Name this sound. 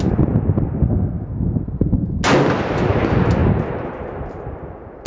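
rifle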